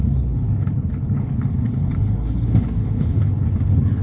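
Steady low rumble of a moving car heard from inside the cabin: engine and tyre noise while driving along a road.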